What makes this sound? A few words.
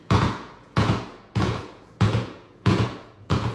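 basketball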